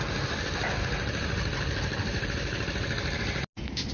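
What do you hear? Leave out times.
A small boat engine idling steadily, a dense low rumble with no change in speed.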